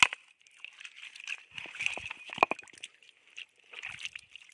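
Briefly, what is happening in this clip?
Shallow stream water sloshing and splashing as hands grope through a drying pool for loaches, in irregular splashes with several sharp louder ones, over a steady high-pitched drone.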